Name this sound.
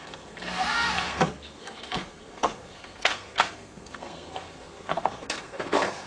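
power drill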